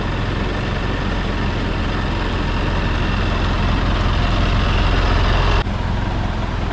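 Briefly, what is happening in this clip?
Mitsubishi SUV driving slowly over a rough gravel track, heard as a heavy low rumble from inside the car.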